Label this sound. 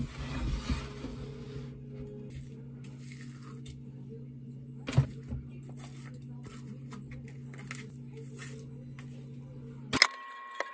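spoon scooping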